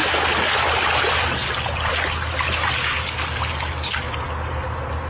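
Shallow running water splashing as a dog wades through it, dragging a large fish out onto the grass. The water noise is loudest at first and then thins, over a steady low hum, with one sharp knock about four seconds in.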